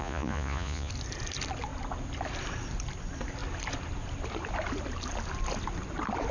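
Wooden canoe paddle dipping and pulling through lake water: small, irregular splashes and drips, over a low steady rumble.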